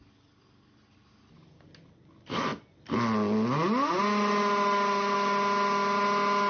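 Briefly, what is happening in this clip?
Bosch UniversalImpact 18V 60 cordless brushless hammer drill. It first gives a few short bursts driving a screw into a wall plug in a brick.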